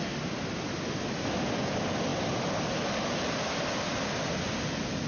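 Ocean surf breaking and foaming up the sand in a steady rush of noise that swells slightly about one and a half seconds in.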